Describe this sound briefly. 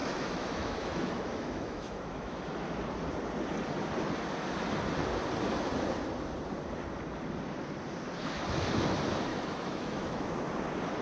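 Small ocean waves breaking and washing up a sandy beach.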